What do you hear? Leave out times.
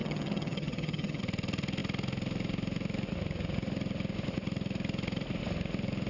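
Racing kart engine running at race speed, heard close up from on board the kart. Its note rises and falls in pitch as the throttle comes on and off around the track.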